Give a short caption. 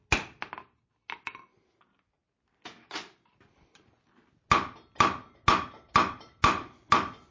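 Hand hammer striking red-hot iron over a hardy cutter set in the anvil, irregular blows with short pauses, cutting off the unwanted bar stock.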